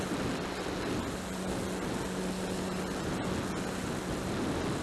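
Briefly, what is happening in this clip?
Model Piper Cub's motor and propeller running steadily in flight, heard from a camera on the plane, with a steady hum whose pitch shifts slightly as the throttle changes. Heavy wind rush over the microphone runs underneath it.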